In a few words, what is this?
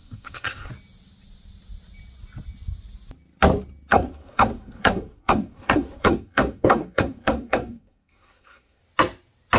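knocking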